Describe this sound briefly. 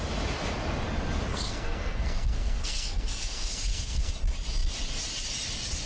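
Norfolk Southern freight train's autorack cars rolling past close by.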